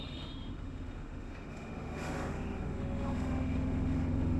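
Van engine running, heard from inside the cabin while driving in traffic, growing louder about halfway through as it pulls.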